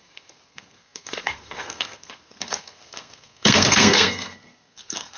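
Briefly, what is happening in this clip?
Handling noise on a workbench: scattered clicks and taps of multimeter probes, wires and a computer power supply's metal case being handled.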